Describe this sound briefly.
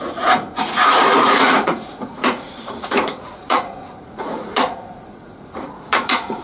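Aluminium mitre gauge being fitted to the table saw and slid along its slot.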